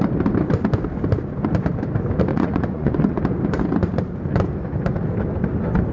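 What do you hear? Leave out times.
Fireworks display: a continuous barrage of aerial shells bursting, with many sharp bangs and crackles running together without a break.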